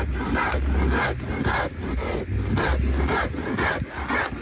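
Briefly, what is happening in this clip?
Hand grinding on a stone quern: a handstone scraped back and forth over a flat lower stone, grinding grain into flour.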